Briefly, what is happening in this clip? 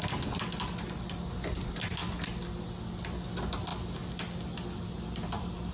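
Vevor MX400 mini lathe running with a steady low hum, under many light, irregular clicks and ticks from its handwheels and slides as the cutting tool is fed in to touch off on the face of the steel workpiece.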